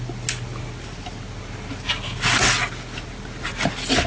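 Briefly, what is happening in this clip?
Cardboard gift boxes being handled and pressed together on a tabletop.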